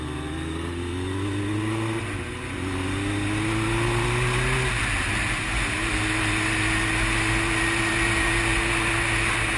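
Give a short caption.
Sport motorcycle engine heard from the rider's helmet with heavy wind rush: cruising.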